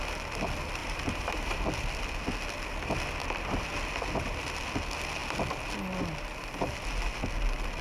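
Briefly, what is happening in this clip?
Heavy rain on a moving car, heard from inside: a steady hiss of rain with many scattered sharp drop impacts on the roof and windscreen, over a steady low rumble of the car on the wet road.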